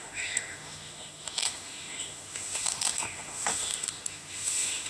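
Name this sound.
squirrel chewing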